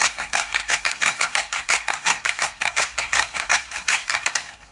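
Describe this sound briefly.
Hand-twisted pepper grinder crushing black peppercorns.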